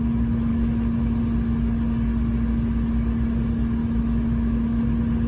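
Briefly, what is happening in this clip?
Cabin noise of a Boeing 717-200 on approach, heard from a seat beside its rear-mounted Rolls-Royce BR715 turbofan engines: a loud, steady drone with a low hum over a deep rumble.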